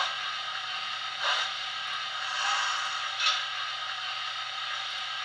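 Recorded steam-locomotive sound (a GCR J11 recording) played by a Zimo MX644 DCC sound decoder through a small round speaker in an OO-gauge model tender. It is a steady steam hiss with four louder puffs about a second apart, the last about three and a half seconds in.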